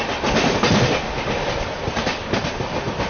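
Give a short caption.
Express train running at speed, heard from an open coach door: loud clickety-clack of wheels over rail joints with rushing air.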